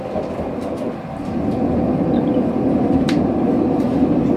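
Dublin Luas tram running, heard from inside the passenger cabin: a steady rumble of wheels and motors that grows louder about one and a half seconds in.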